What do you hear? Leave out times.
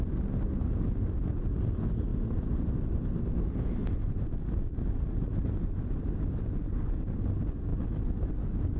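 Motorcycle engine running under way with heavy wind and road rumble.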